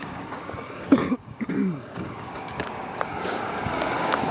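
A hand-pulled utility cart's wheels rolling and rattling over a concrete sidewalk, with short knocks and clicks, getting a little louder toward the end.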